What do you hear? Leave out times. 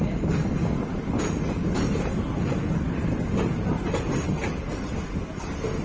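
Passenger train coach running along the track, heard from its open side doorway: a steady rumble of wheels on rail with repeated clicks as the wheels pass over the rail joints.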